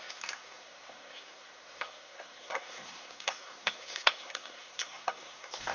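Spoon stirring thick batter in a stainless steel bowl: light, irregular clicks and taps of the spoon against the bowl, with a short louder scrape near the end.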